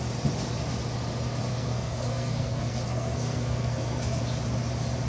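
Steady low hum of commercial kitchen machinery, such as the ventilation, with a single light click about half a second in.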